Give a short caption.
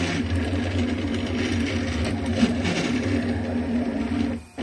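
Delta 3D printer's stepper motors whining while printing, the pitch of their tones shifting as the print head sweeps around the part.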